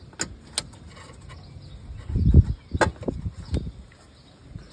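Scattered sharp clicks and knocks of gloved hands handling the plastic weather shield and metal panels in an engine bay, with one duller, louder thump about two and a half seconds in.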